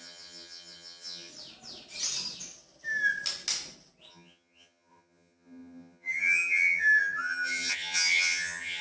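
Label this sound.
songbird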